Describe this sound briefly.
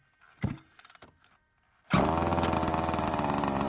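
Rovan Baja Terminator 1/5-scale RC truck's 36cc two-stroke petrol engine, fitted with a new tuned exhaust pipe.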